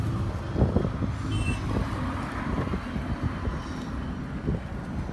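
Steady rumble of highway traffic, with light crinkling of a plastic bag as bananas are packed into it.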